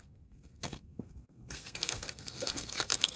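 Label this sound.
wrapping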